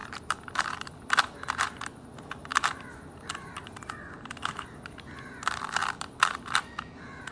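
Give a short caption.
Plastic 3x3 Rubik's Cube being turned by hand: quick runs of clicking, scraping layer turns in bursts.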